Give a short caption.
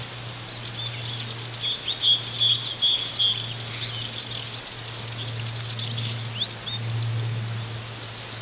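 Small birds singing: a short pulsed trill repeats several times, with scattered chirps between. Underneath runs a steady low hum and a faint constant high tone.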